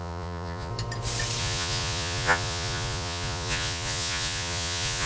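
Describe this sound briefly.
A metal spatula scrapes and taps around a carbon-steel wok over a steady hum.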